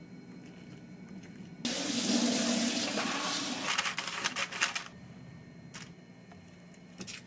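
A tap runs in a sink for about three seconds, starting suddenly, with clattering splashes just before it stops. A few light knocks follow.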